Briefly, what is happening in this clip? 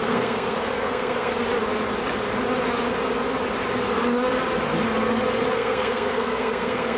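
Honeybees buzzing in a steady hum around an open hive, with a few louder swelling buzzes as single bees pass close.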